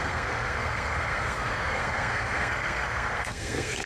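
Butane lighter flame held to a pile of magnesium flakes, hissing steadily, then cut off suddenly with a click about three and a half seconds in as the flakes catch. A few faint crackles follow.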